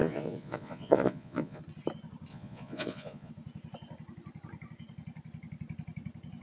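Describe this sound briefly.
A small engine running steadily at idle, a low even rapid pulse.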